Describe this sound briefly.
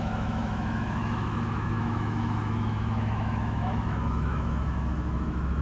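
An old hearse's engine idling steadily.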